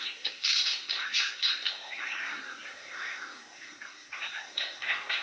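Caged finch chirping: short, high calls in quick runs, easing off around the middle and picking up again near the end.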